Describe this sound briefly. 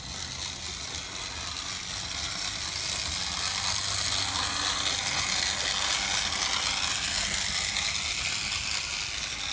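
Playcraft model locomotive running around a small loop of track: its electric motor and gearing making a steady mechanical whirr that swells and fades as it circles.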